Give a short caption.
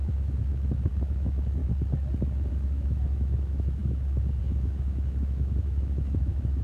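Steady low rumble on the phone's microphone, with many small irregular knocks and rustles over it: noise from the microphone being rubbed or blown on, not from any vehicle.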